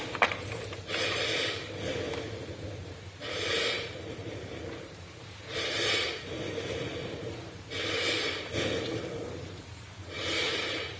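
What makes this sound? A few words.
breathing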